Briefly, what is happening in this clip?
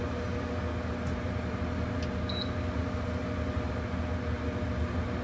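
Steady low hum of a running fan or appliance.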